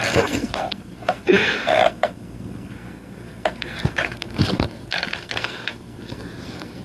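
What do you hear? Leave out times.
A cat scuffling and batting a dead mole around on carpet: light taps and rustling scrapes in short, irregular bursts.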